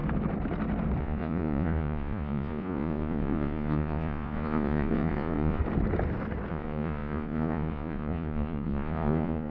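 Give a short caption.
Riding noise from a Cube Stereo Hybrid 160 e-mountain bike on a rough trail: tyres rolling and crunching over the ground, with the bike rattling and knocking over bumps and a low rumble underneath.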